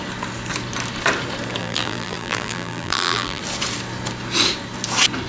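Scattered light clicks and knocks as a Genie screw-drive opener's plastic carriage is handled and fitted onto the steel rail, the sharpest knock about three seconds in. A low steady hum runs underneath.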